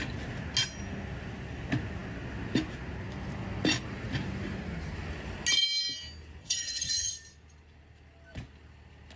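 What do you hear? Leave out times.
Steel tire irons clinking, knocking and scraping against a steel wheel rim while prying a tire bead off the wheel.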